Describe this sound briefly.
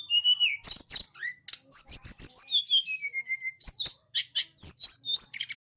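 Male hill blue flycatcher (sulingan gunung) singing: a near-continuous string of high, clear whistled phrases that swoop up and down, broken by short pauses.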